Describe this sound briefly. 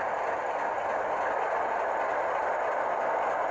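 H0-scale model V36 diesel locomotive running along the track, a steady motor and wheel noise that grows gradually louder as it nears.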